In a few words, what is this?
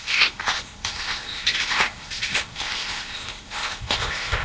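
spatula in wok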